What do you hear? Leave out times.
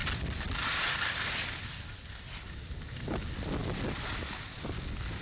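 Wind rumbling on the microphone of a camera carried downhill by a skier, over the hiss of skis sliding on packed snow.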